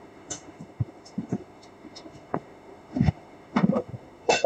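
Young kittens moving about on a fleece blanket: scattered soft clicks and rustles from paws and bodies, with a few louder short sounds in the second half, the loudest near the end.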